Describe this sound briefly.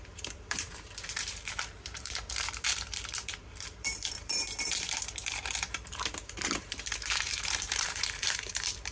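Hard candies and their plastic packaging being handled: a steady stream of small irregular clicks, clinks and crinkles.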